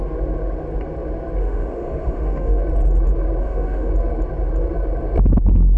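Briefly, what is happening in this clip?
Wind rushing over the microphone of a bicycle-mounted camera while riding, a steady low rumble mixed with road noise from the tyres.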